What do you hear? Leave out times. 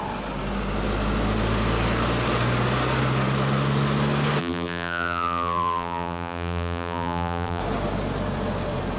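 Cummins 4BT turbo-diesel of a JAC 1063 truck pulling through the gears, heard from inside the cab. Its pitch climbs with each gear. Each time the throttle lifts for a shift, the Holset HX30W turbo, modified ('pente') to sing, gives a short falling whistle, several times over.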